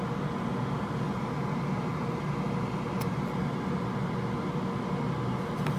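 Steady machine hum with a low whir and hiss, joined by a faint click about three seconds in and a few faint clicks near the end.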